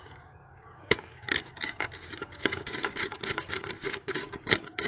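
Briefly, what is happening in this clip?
Hands handling small metal motorcycle parts.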